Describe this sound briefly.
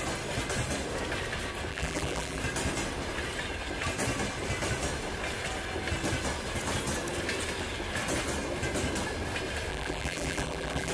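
Loud, steady clickety-clack and rumble of passenger-coach wheels running past at close range, the wheelsets clicking over the rail joints one after another.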